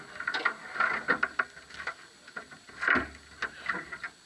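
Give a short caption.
Irregular mechanical clicks and rattles, as of hard parts being handled close to the microphone.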